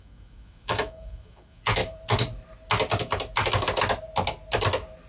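Keystrokes on a NASCOM 1 computer keyboard as a command is typed: about a dozen short clicks in uneven runs, starting about half a second in.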